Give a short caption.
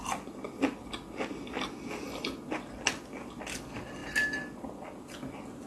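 Crunching and chewing of crispy battered fried fish close to the microphone.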